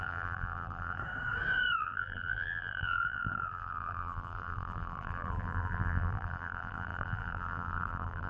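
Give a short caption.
Wind whistling over the line-mounted camera rig of a kite in flight: a high tone that wavers up and down in pitch, over a low wind rumble on the microphone and the hiss of the kiteboard skimming the water.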